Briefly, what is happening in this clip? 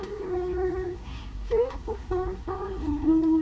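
A young woman humming a tune in three short phrases of held and gliding notes, with brief pauses between them.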